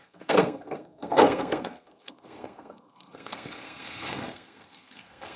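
A large flat-screen TV in cardboard and plastic wrapping being lifted and hung on metal wall brackets: two knocks about a second apart near the start, a few lighter knocks, then a longer scraping rustle of the packaging against the wall.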